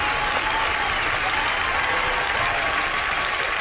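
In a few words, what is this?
applause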